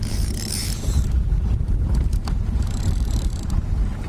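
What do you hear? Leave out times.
A fishing boat's outboard motor running steadily at trolling speed, with wind buffeting the microphone.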